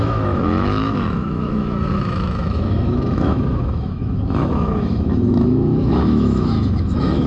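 Several big motorcycle engines idling and being revved, the pitch rising and falling repeatedly over a steady low rumble, with voices mixed in.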